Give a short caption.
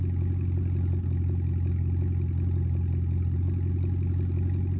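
2017 Camaro SS 1LE's 6.2-litre LT1 V8 idling steadily after a cold start, heard at the tailpipes through a Stainless Works cat-back exhaust.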